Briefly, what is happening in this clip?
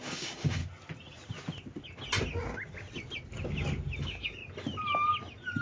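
Several goslings peeping continuously in quick, high chirps while they peck and tear at a bunch of fresh dill, with many short soft clicks from their bills on the stems.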